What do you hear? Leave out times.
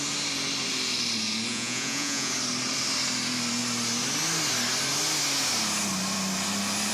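Super Stock pulling tractor's turbocharged engine running hard under full load, its note wavering as the engine speed rises and falls.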